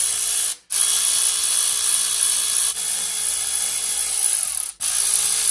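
Cordless electric ratchet with a 9/16 socket running, spinning bolts out of a transmission shift cover: a loud, steady whir with a faint steady tone. It stops briefly twice, about half a second in and again about four and a half seconds in.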